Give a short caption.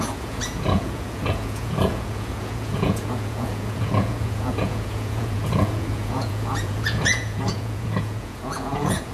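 Nursing sow and her suckling piglets: repeated short grunts.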